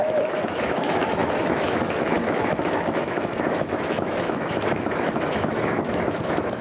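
A crowd of dance students applauding steadily, with a few whoops just after the start.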